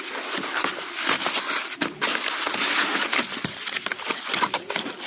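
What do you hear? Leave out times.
Paper packet of slate pencils being torn and unfolded by hand: continuous crinkling rustle broken by many sharp clicks and snaps.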